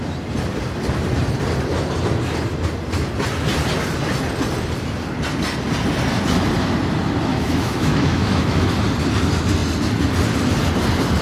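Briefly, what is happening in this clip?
Canadian Pacific double-stack intermodal container cars rolling past with a steady rumble and clattering wheels.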